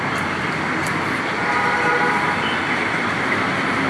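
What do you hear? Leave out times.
Steady outdoor hum of distant city traffic.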